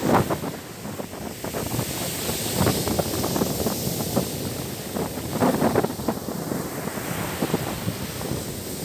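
Sea surf breaking and washing up over a sandy beach, with gusts of wind buffeting the microphone.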